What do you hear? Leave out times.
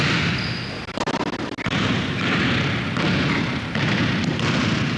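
A basketball bouncing and thudding again and again on a hardwood gym floor, echoing through the large hall.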